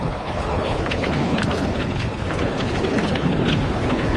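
Wind buffeting the microphone over the steady wash of breaking surf, with many small sharp clicks of beach pebbles knocking together.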